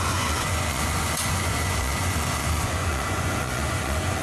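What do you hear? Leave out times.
Beckett oil burner firing: its motor, blower and flame make a steady low rumbling hum with a thin, steady high tone above it. The burner has just been serviced with a new nozzle and filter and a cleaned burner head, and it shows good oil flow and draft.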